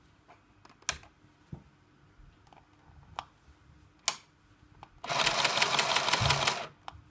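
Hello Kitty toy chainstitch sewing machine running briefly, about a second and a half near the end, with a fast, even mechanical rattle of the stitching mechanism, roughly nine strokes a second. A few sharp single clicks come before it.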